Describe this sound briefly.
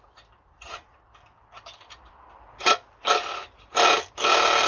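Impact gun tightening a 10 mm bolt on the adapter plate that joins an electric motor to a gearbox.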